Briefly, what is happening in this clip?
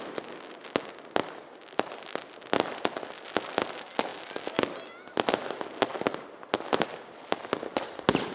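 Fireworks going off: a dense, irregular run of sharp bangs from bursting aerial shells, overlapping with crackling between them.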